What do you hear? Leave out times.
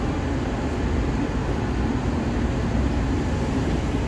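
Steady rumble and hiss of a Miami-Dade Metromover car running along its guideway, heard from inside the car.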